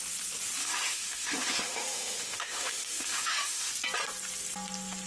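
Curry leaves, cumin and black pepper sizzling as they fry in ghee in a steel pan, a tempering (tadka). A metal spatula stirs them, scraping against the pan at irregular moments.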